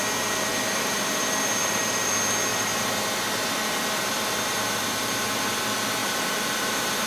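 Steady hum and hiss of factory machinery, with a few thin steady whine tones over it; the highest whine fades about two and a half seconds in.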